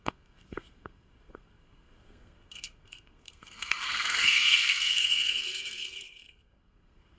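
Light clicks of a die-cast toy race car being picked up and handled, then the car sent off across a hard floor: a loud whir of its wheels and mechanism that builds about three and a half seconds in and fades away over two and a half seconds as it rolls off.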